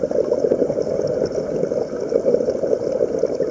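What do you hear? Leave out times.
Scuba diver breathing through a regulator underwater.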